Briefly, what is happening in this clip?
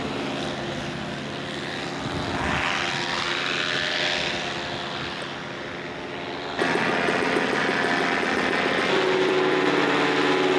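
Paramotor engines with their propellers, throttled up for takeoff.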